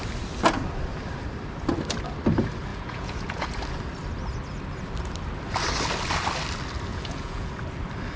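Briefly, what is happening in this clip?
Steady low rumble of wind on the microphone over open water.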